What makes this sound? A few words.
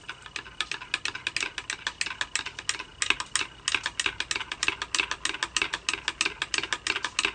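spoon stirring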